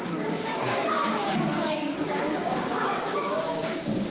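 Many children's voices chattering and calling out at once in a large hall, no single clear talker.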